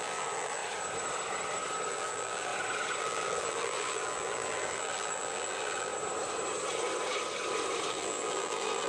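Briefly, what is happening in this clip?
Turboshaft helicopters departing, a Sud Aviation Alouette II and an Aérospatiale Gazelle: a steady high turbine whine over loud rotor noise.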